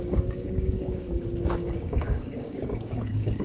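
Small fishing boat's motor running steadily at low trolling speed, with a steady tone for about two seconds and a few sharp clicks and knocks around the boat.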